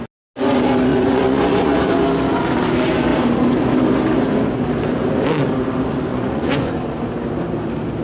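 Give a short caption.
A pack of dirt-track mini stock race cars running together, several engines droning at once with their notes rising and falling.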